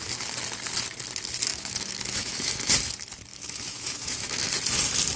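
Crinkly packaging rustling and crumpling as a stuffed toy is handled, with a louder crackle about two and a half seconds in.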